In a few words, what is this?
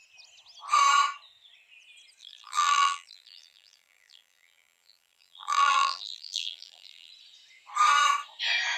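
rooster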